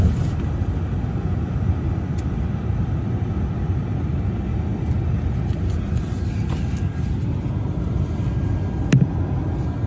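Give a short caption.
Steady low rumble of a car idling, heard from inside the car.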